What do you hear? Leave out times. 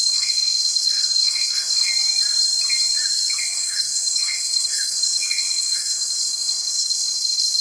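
Steady high-pitched insect drone with a thin steady whine in it. Birds call over it.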